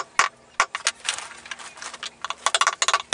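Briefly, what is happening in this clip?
Carving chisel cutting into a wooden panel: fast runs of sharp tapping clicks as the wood is chipped away.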